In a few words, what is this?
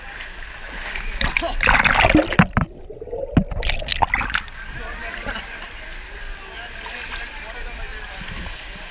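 water splash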